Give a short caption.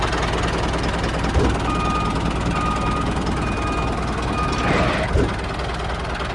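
Tractor engine running steadily with a knocking chug.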